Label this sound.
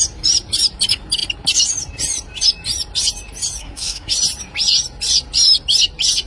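monkey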